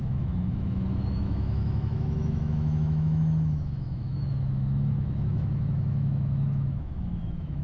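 Semi-truck's diesel engine heard from inside the cab, running steadily on the road, its note easing off about three quarters of the way through. Near the end a short two-note chime sounds, the second note lower.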